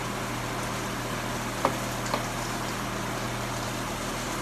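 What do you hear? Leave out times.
Green beans sautéing in olive oil and soy sauce in a stainless steel skillet: a steady sizzle, with short sharp knocks now and then as a wooden spatula stirs them against the pan.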